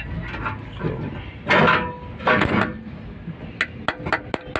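Hand tools clinking and tapping on metal engine parts, with a quick run of sharp clicks in the second half.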